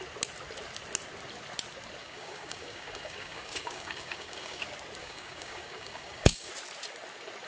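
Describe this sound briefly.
Small twig campfire crackling, with about a dozen irregular sharp snaps over a steady rushing hiss.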